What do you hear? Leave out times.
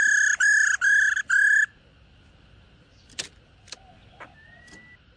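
White-cheeked laughingthrushes calling.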